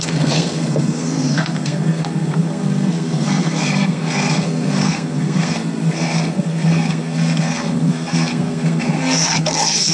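Spinning reel being cranked to retrieve a lure, its handle turning with a soft repeating stroke about twice a second, growing louder near the end.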